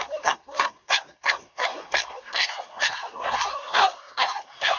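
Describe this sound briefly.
A group of chimpanzees calling loudly.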